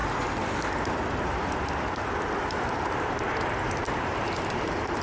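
Wood fire crackling in a fire pit: irregular sharp pops and snaps over a steady low background noise.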